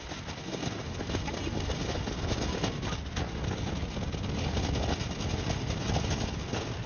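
Steady low rumble of a moving vehicle, with a short dip near the end.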